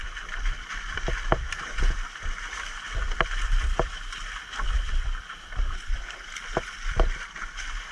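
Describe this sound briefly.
Wind rumbling and buffeting on a microphone, with many short knocks and thumps.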